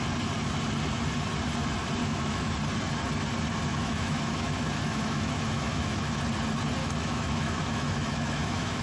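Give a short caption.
A whole chicken simmering in sauce in a frying pan: a steady bubbling and sizzling, heaviest in the low end.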